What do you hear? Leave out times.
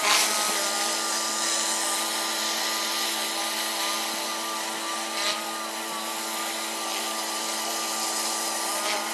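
Pressure washer running steadily, a buzzing machine drone, with a few brief hisses.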